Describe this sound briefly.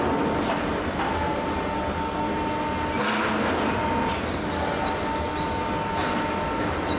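Construction machinery at a high-rise apartment building site.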